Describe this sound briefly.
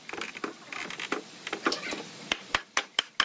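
Woodworking shop sounds: a run of sharp taps and knocks.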